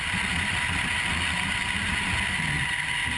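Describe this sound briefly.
Onboard sound of a Vaterra Twin Hammers RC truck driving over grass: a steady whine from its electric motor and drivetrain over a rough rumble of tyres and chassis.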